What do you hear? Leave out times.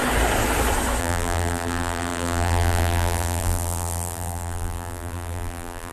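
A car driving along a wet paved street, its engine rumble and tyre hiss swelling as it approaches and passes.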